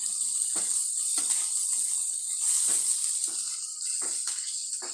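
Goat brain and onions sizzling in a nonstick frying pan, with a wooden spatula scraping and knocking against the pan about twice a second as the masala-coated mixture is stirred.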